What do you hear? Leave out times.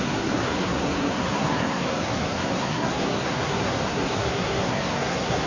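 A river's fast water rushing over rocks and a low ledge in rapids: a steady, even rush of white water.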